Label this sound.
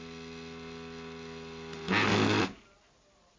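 DC motor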